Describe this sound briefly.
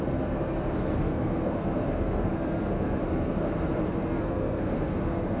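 Truck driving at road speed, heard from inside the cab: a steady engine hum over even road and wind noise, unchanging throughout.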